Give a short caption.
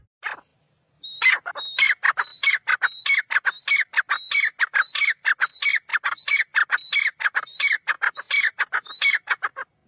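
Grey francolin (desi teetar) calling: a rapid series of loud repeated notes, each dropping in pitch.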